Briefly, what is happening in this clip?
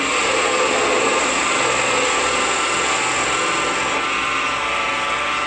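Vevor mini lathe running under power, its spindle turning a 2024 aluminum bar while the turning tool takes a light cut.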